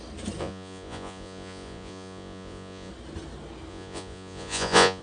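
Kitchen handling noises: a few light knocks, then a short, louder scraping rustle near the end, over a faint steady hum.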